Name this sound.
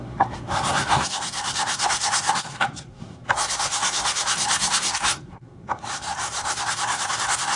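sanding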